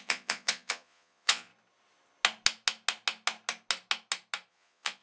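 Sharp metallic clicks at about five a second, in a quick run, a single click, a longer run and then two more, as hardware on the aluminium frame of a chainsaw milling jig is tightened with a hand tool.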